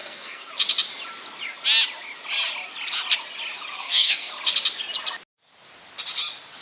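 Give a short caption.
Burmese shrike calling.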